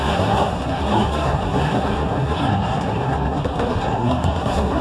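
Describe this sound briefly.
Cabin noise of a NABI 45C transit bus under way: its Cummins Westport ISL G natural-gas engine, Allison automatic transmission and road noise run steadily.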